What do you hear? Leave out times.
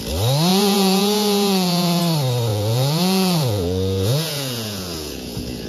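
Stihl MS 261 C-M two-stroke chainsaw cutting a downed white pine log. The engine revs up and its pitch sags and recovers as the chain bites into the wood.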